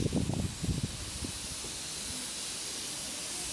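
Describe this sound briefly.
Narrow-gauge steam locomotive letting off a steady hiss of steam, with steam escaping low at its front where the cylinder drain cocks vent.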